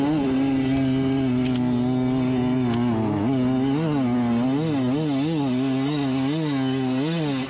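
Beta 200 RR two-stroke dirt bike engine under load on a steep dirt hill climb. It holds a steady high rev for about three seconds. Then the revs rise and fall about once a second as the throttle is worked, with a sharp drop and recovery near the end.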